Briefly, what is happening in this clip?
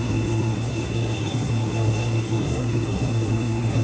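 Inside a city bus driving at speed.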